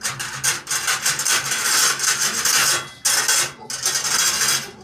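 Loud rubbing, rustling noise in three stretches: a long one of about three seconds, then two short ones.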